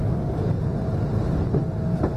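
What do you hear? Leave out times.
Boeing 777-200LR jet engines at takeoff thrust, heard inside the cabin over the wing: a steady, loud, deep rumble with a thin steady whine above it, through the takeoff roll and liftoff.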